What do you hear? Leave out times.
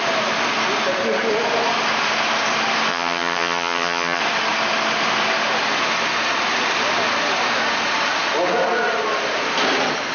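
Diesel engine of a Magirus aerial ladder fire truck running steadily while it powers the ladder and rescue basket up the side of a building. Voices are heard over it.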